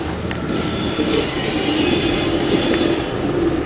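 Freight train rolling through a rail yard, heard from inside a car, with a steady low rumble. A thin, high-pitched squeal, typical of steel wheels on the rail, rises about a second in and fades a little after three seconds.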